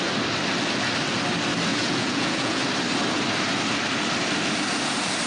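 Steady rushing hiss of rain and traffic on a wet city street, turning hissier near the end.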